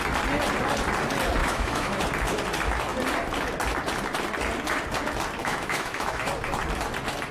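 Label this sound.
applause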